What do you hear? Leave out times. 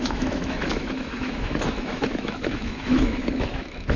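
Santa Cruz Megatower enduro mountain bike riding down a dirt trail: tyres rolling over dirt and rocks, wind on the microphone, and knocks and rattles from the bike over bumps. A steady low hum runs under it.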